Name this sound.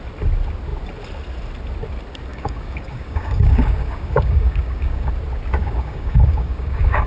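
kayak on water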